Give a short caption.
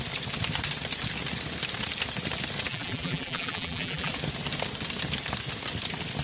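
A steady noise bed with a dense scatter of faint crackles and clicks over a low rumble.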